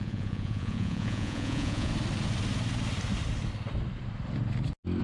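Royal Enfield Classic 500's single-cylinder engine running at low revs in even, slow pulses as the motorcycle crosses a shallow stream, under the steady rush of flowing water. A short break near the end, after which the engine is louder.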